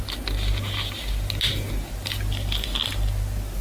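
Small hard plastic toy pieces being handled and clicked together as a blanket-shaped shell is hooked shut around a small articulated figurine: light handling noise with a few sharp clicks, the loudest about one and a half seconds in.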